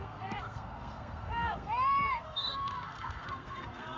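Players and sideline spectators shouting and yelling during a flag football play. Several short calls are heard, the loudest a drawn-out yell about two seconds in, over a low steady rumble.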